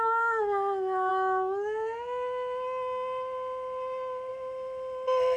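A woman's voice holding a long wordless note: it rises in pitch about one and a half seconds in and then holds steady for about three seconds, swelling briefly louder just before it stops near the end.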